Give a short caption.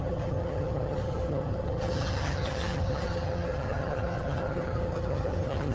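Yamanote Line electric commuter train heard from the front cab.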